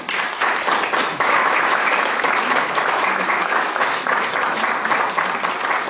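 Audience applauding: dense clapping that starts suddenly, fills out within the first second or two and carries on steadily.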